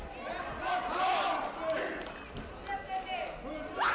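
Voices shouting in a large, echoing sports hall during a taekwondo bout, with several sharp smacks between about one and three seconds in as kicks land.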